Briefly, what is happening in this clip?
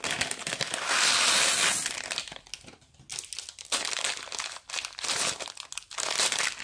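Thin plastic zip-lock bags crinkling as they are handled and emptied of beads, in irregular bursts with short pauses between them.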